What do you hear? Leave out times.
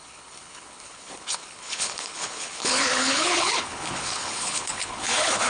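Tent pegging: a few sharp metallic clicks and clinks of tent stakes being handled and set in the ground.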